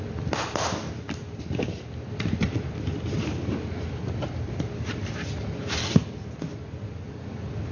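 A plastic Blu-ray case and its cardboard slipcover being handled: the case is slid into the slipcover with scraping and rustling, with a sharp knock about five and a half seconds in.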